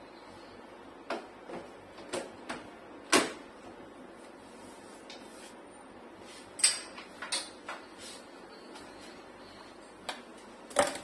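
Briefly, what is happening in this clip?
Plastic front panel of a Sharp split air conditioner's indoor unit being lowered and pressed shut: irregular clicks and clacks as the cover and grille are snapped back into place. Under them runs the steady hiss of the running unit.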